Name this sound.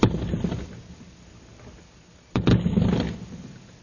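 fireworks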